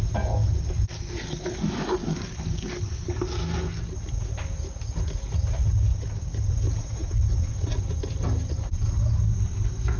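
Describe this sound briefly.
Hands mixing rice flour with king coconut water in a clay pot: irregular soft scraping, wet squishing and light clicks, over a steady high chirring of crickets.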